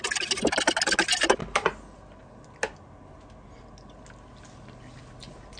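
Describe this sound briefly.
Wire whisk beating a creamy sauce in a stainless steel bowl.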